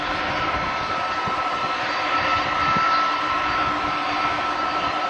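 Airbus A320-216 airliner's twin CFM56 turbofan engines climbing away after takeoff: a steady jet roar with a thin, steady fan whine in it. The sound cuts off suddenly near the end.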